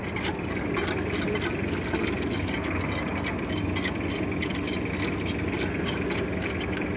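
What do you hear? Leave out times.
Steady engine drone, even throughout.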